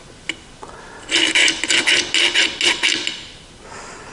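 Metal parts of an old Rockwell circular saw's base rubbing and scraping against each other as they are handled around a threaded stud: a faint click, then a quick run of about eight short rasping scrapes lasting about two seconds.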